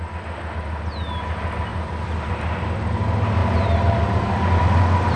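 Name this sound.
freight train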